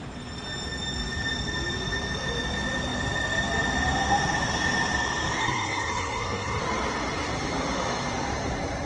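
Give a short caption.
Siemens S700 light rail train.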